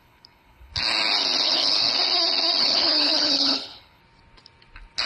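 Bulldog vocalizing in a drawn-out, wavering moan that rises and falls in pitch, starting about half a second in and lasting about three seconds, then starting again near the end.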